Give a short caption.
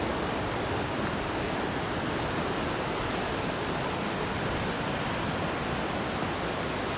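White-water river rapids rushing steadily.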